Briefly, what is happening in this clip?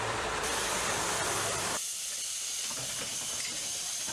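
Narrow-gauge steam locomotive letting off steam.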